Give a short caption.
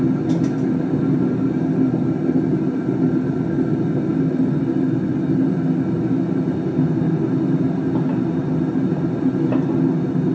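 Gas burner firing a homemade furnace built from an old gas cylinder, running with a steady rushing noise. A few sharp clicks from tongs and metal tools.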